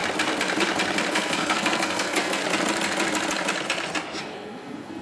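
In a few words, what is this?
sewing machine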